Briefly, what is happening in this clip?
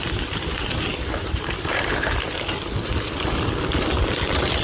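Bicycle tyres rolling over a gravel path.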